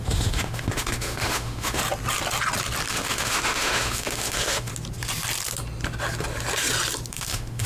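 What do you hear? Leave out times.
Plastic wrap and foil card packs crinkling and tearing as a sealed hobby box of trading cards is unwrapped and opened by hand and its packs pulled out, with many short irregular crackles.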